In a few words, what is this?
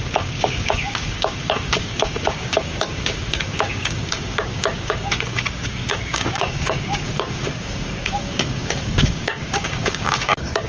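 knife chopping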